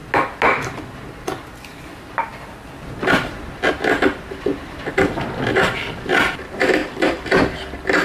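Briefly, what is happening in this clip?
Hand chisel chopping out the waste between dovetails in Tasmanian oak.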